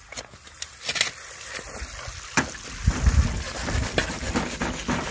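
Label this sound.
digging tool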